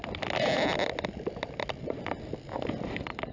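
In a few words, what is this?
fly reel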